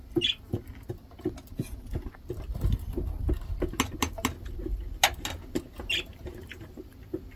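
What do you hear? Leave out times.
Small caged pet bird moving about its wire cage: irregular light clicks and taps, with a couple of faint short chirps.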